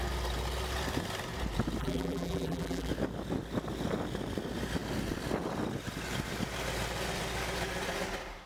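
A 1970 Dodge Challenger's V8, a 440 Six Pack, running with a low exhaust rumble as the car creeps into a garage. It settles at a steady idle, then the engine is switched off about eight seconds in and the sound cuts away.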